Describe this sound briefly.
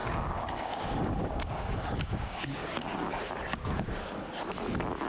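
Ice hockey practice on the rink: skate blades scraping and carving the ice, with sharp clacks of sticks and pucks at scattered moments and players' voices.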